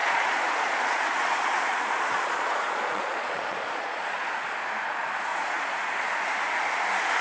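Airliner jet engines running at taxi power: a steady rushing noise that swells a little near the end.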